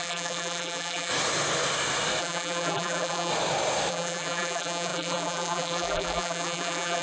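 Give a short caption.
Handheld hair dryer blowing steadily on a man's hair.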